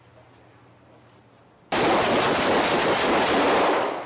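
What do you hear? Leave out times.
Long bursts of automatic gunfire.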